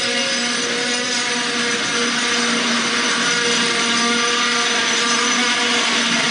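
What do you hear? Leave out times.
Container freight wagons rolling slowly past on jointed track, the wheels and brakes giving a steady ringing squeal as the train brakes to stop in a passing loop. The sound grows steadily louder.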